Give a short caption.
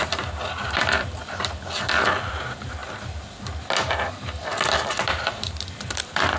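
Handling noise from a set of wired earphones being untangled on a wooden table: irregular rustling and a few sharp clicks as the plastic earbuds and cable knock on the wood, over a steady low hum.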